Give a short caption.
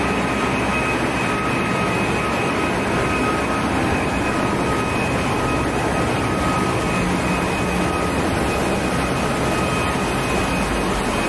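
Loud, steady din of a tanker's engine-room machinery running.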